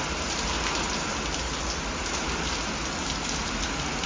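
Heavy hurricane rain pouring down in a dense, even hiss, with gusting wind making a low rumble underneath.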